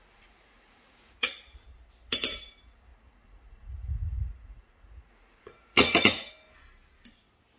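Metal spoon clinking against bowls: two sharp ringing clinks a second apart, a soft low thump, then a quick cluster of clinks about five and a half seconds in.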